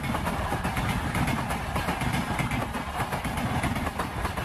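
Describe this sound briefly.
Wheels of a passing train knocking on the rail joints, steady and unbroken.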